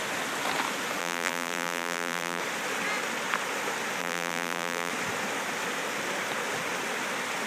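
Creek water rushing over rocks, a steady rush, with a few faint clicks.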